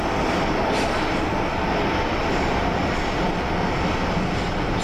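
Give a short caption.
Osaka Metro 400 series subway train running at speed, heard from inside the passenger car: a steady, loud rumble of wheels on the rails and running gear that does not rise or fall.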